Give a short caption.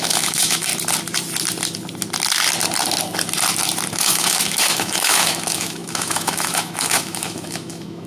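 Foil wrapper of a 2017 Topps Stadium Club baseball card pack being torn open and crinkled by hand.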